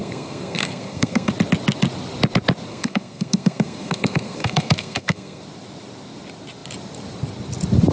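A quick run of sharp, loud taps, about four or five a second, lasting some four seconds, then rustling near the end: pegs being tapped into the lawn to tack down a robotic mower's magnetic guide wire.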